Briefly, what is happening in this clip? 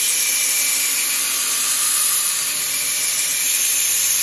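Belt grinder with a coarse 24-grit abrasive belt grinding a steel knife blade's bevel held in a jig: a steady hiss of abrasive on steel over the motor's hum. The belt has just been dressed with a diamond and slowed down so that it cuts the steel rather than heating it.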